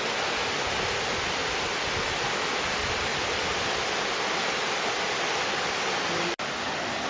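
Talakona waterfall in heavy flow: a steady, loud rush of falling water. The sound drops out for an instant near the end.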